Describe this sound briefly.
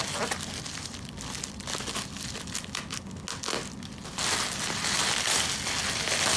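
Plastic courier mailer pouch being slit open with a blade and torn, the plastic crinkling and crackling as it is handled.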